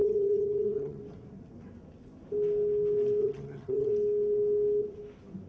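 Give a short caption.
Video-call ringing tone.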